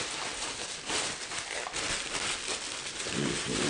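Plastic bag and bubble wrap crinkling and rustling as they are handled and pulled off a fish finder part, irregular and continuous.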